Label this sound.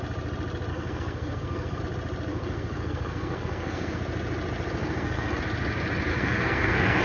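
vehicle engine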